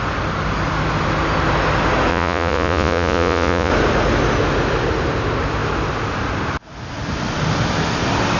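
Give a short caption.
Heavy trucks driving past on a busy road, their engines and tyres swelling in level as each goes by, in four short sections that break off suddenly.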